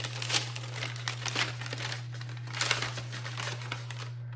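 Brown paper bag crinkling and rustling as it is unrolled and opened, in irregular scrunches, over a steady low hum.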